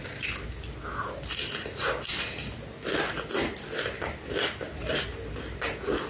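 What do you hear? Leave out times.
Close-up eating sounds of a prawn vadai, a fried lentil fritter topped with whole prawns: irregular crisp crunches and bites with wet chewing between them.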